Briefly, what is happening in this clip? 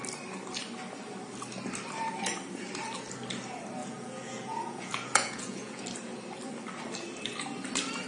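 A metal spoon clinking and scraping against a glass bowl while scooping kheer, with scattered sharp clinks.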